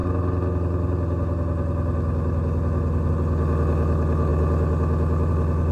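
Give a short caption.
Shelby GT350's 5.2-litre flat-plane-crank V8 cold-starting through its quad-tip exhaust.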